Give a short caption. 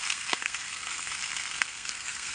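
Sausages sizzling in a small black frying pan, a steady hiss of frying fat with a few sharp pops of spitting grease.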